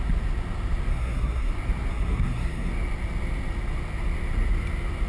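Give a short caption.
Steady rush of wind and river water around a fishing kayak.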